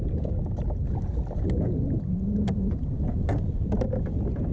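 Heavy wind rumble on the microphone, with scattered small clicks and a brief low hum about two seconds in.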